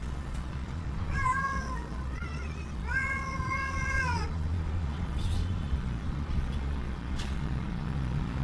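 Hungry street cat meowing loudly: short meows about a second in, then a long drawn-out meow that falls away at its end.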